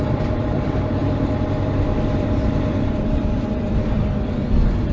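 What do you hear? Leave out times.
Mercedes-Benz O530 Citaro city bus with a Euro 4 diesel engine, heard from inside while under way: steady engine running with road and tyre noise.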